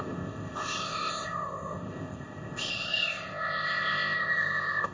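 Domestic cat meowing: one meow cuts off right at the start, a shorter one follows about a second in, then a long drawn-out meow, each sliding down in pitch.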